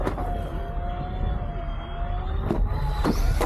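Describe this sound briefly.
Flite Ultra eFoil's electric motor and propeller giving a steady whine over wind buffeting the microphone.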